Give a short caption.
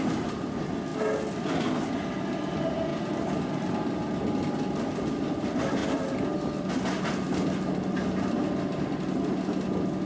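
Running noise of a suburban electric train heard from inside the carriage as it pulls into a station.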